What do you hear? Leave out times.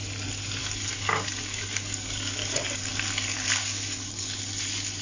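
Beef, pork intestine and scrambled egg sizzling in a hot frying pan as they are stirred.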